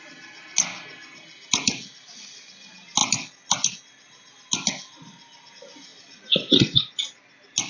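Computer mouse clicks: a scattered series of sharp single and double clicks with pauses of a second or two between them, and a softer, duller cluster of small sounds a little before the end.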